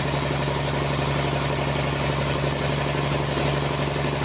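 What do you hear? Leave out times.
Band sawmill cutting lengthwise through a trembesi log: a steady motor hum under the dense hiss of the blade in the wood.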